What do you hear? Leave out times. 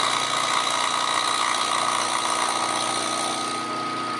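Milling machine running with its cutter taking a light angled cut across a small block, a steady tone under a hissing cutting noise.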